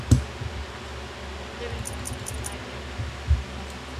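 Four short, crisp clicks in quick succession about two seconds in, made as chips are placed on an online roulette table. Scattered soft low thumps and one sharper click near the start sit over a faint steady background.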